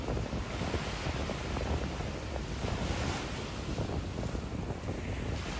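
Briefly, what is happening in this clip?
Ocean surf breaking and washing up the shore.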